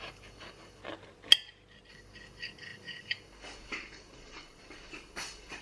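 A knife scraping through the skin of a roasted potato in soft strokes, then striking the ceramic plate about one and a half seconds in with a sharp clink that rings on for nearly two seconds before it is stopped by a second tap. A few more soft knife-on-plate scrapes follow.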